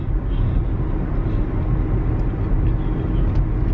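Steady low rumble of car road and engine noise inside a moving car's cabin.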